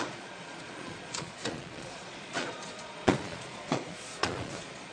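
A cordless drill whirs and cuts off right at the start. Then come a series of irregular sharp knocks, about seven, from a metal hand tool striking the edge of a fiberglass boat hull and cap, with one louder knock midway.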